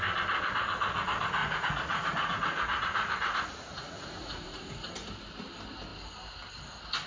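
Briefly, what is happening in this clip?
OO-scale model of a GWR Manor 4-6-0 steam locomotive, its on-board LokSound 5 sound decoder playing a quick, steady beat of steam-exhaust chuffs through the model's small speaker.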